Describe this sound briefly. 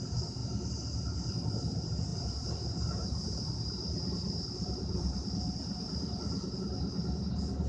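Passenger train ride heard from inside the car: a steady, loud rumble of the wheels running on the rails.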